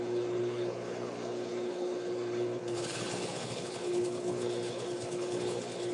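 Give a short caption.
Juki industrial sewing machine running: a steady motor hum throughout, with stretches of louder stitching noise as the patchwork rug is fed under the needle.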